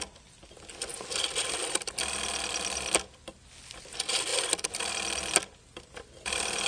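A rotary telephone's bell ringing faintly in repeated bursts of about a second each, with short pauses between the rings.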